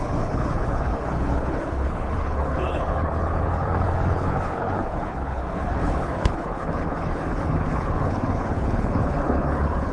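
Yamaha motorcycle running under way in traffic: a steady engine note under a heavy low rumble of wind and road noise.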